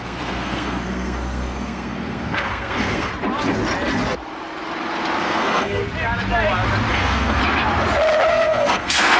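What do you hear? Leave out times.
Car collision: vehicle engine noise.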